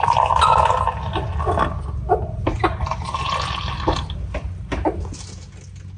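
Liquid being poured into a container, with a scatter of light clicks and knocks, dying away about five seconds in.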